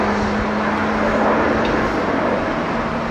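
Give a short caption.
Twin jet engines of a Boeing 777 airliner at takeoff thrust: a loud, steady roar through the takeoff roll and liftoff that slowly fades as the jet climbs away, with a few whining tones coming and going in it.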